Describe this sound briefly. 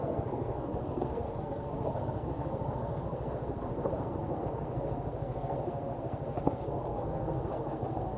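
Suzuki Gixxer SF 155's single-cylinder engine running steadily while the motorcycle rides over a rough, stony off-road track, with continuous rattling and a few sharp knocks from the bike bouncing over the surface.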